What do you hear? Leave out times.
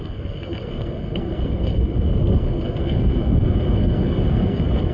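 Wind buffeting an onboard camera microphone over the low rumble and rattle of a mountain bike riding a dirt singletrack.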